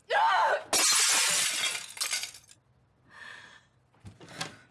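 Something thrown and smashing: a loud breaking crash about a second in that dies away over a second and a half, with a short pitched sound just before it.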